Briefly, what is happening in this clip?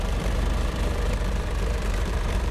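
International Harvester utility tractor's engine running steadily while the tractor is driven about.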